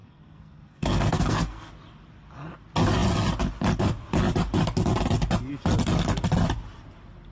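Underground power cable shorting out in a dug-up hole: electrical arcing, a loud burst of crackling about half a second in, then a longer run of loud crackling from about two and a half to six and a half seconds in.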